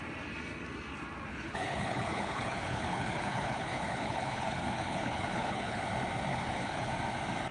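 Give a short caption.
Propane roofing torch burning steadily, a constant rushing noise as the flame heats a buckled steel van wheel rim.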